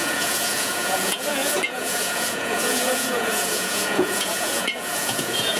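A long-handled metal ladle scraping and clanking against a steel wok as noodles are stir-fried, with a few sharp clanks among the scraping, over a steady frying hiss.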